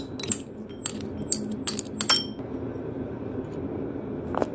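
A metal utensil clinking against a bowl while diced salmon and apple are stirred: a quick run of sharp clinks, some briefly ringing, over the first two and a half seconds, then one more tap near the end.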